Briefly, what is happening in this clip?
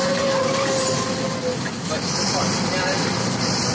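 Inside a Volvo 7000A articulated city bus under way: the diesel engine running with steady road and body noise.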